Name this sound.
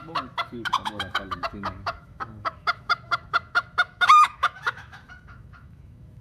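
chicken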